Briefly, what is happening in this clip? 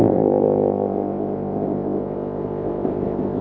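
Wind on the microphone.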